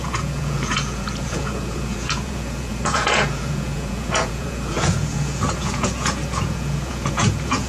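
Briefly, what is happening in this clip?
Small PCIe x1 riser adapter cards being handled and pressed into motherboard slots: scattered small plastic clicks and taps with a few brief rustles, over a faint steady low hum.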